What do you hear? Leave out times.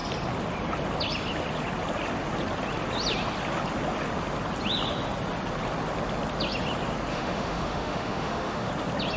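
Brook babbling and rushing steadily over stones.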